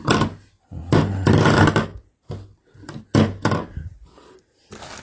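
White plastic PVC pipe fittings being handled and set down on a hard countertop: a series of knocks and short clatters with quiet gaps between them.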